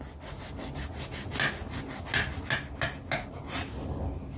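A knife sawing through the baked crust of a cottage-cheese pie: a soft rasping, with about six sharp scratchy strokes in the second half.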